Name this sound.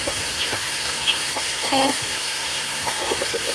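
chickens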